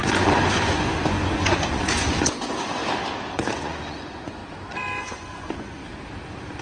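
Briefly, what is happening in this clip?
Fireworks and firecrackers going off across the city.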